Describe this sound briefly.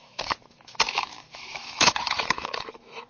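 Handling noise close to a phone's microphone.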